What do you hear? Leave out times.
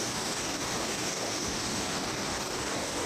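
Steady rush of river water spilling over a low weir and churning through the basins of a stepped concrete fish ladder.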